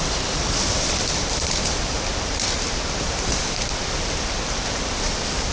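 Leaves and undergrowth rustling and swishing as people push through dense brush on foot, with a few sharp crackles of twigs and branches, over a steady hiss of wind in the foliage.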